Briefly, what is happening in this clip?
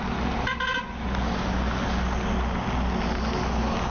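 Motorcycle running steadily at road speed under loud wind and road noise.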